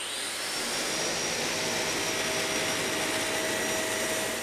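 Dyson Cinetic Big Ball upright vacuum switched on with a click of its power button, then running as a steady rush of air with a high whine. It cuts off suddenly near the end.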